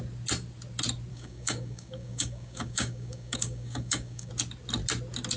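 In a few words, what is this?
pull-chain switch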